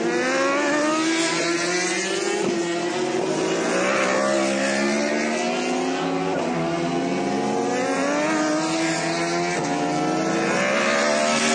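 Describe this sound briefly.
Several superbike racing motorcycles on a road circuit, engines running at high revs as they ride through a bend one after another. Overlapping engine notes keep rising in pitch, cutting back and rising again as the bikes accelerate and shift up through the gears.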